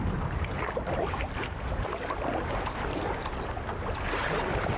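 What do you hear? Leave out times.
A wooden canoe paddle making forward strokes through river water, crossed over to the off side, with water splashing and rushing along the canoe.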